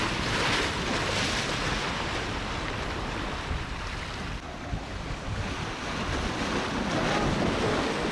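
Sea waves breaking and washing against shoreline rocks, with wind on the microphone. The surf swells louder twice, about half a second in and again around six and a half seconds in.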